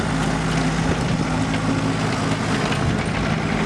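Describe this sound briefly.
The Yanmar three-cylinder diesel of a Takeuchi TB135 compact excavator runs steadily as the machine tracks across gravel and works its boom.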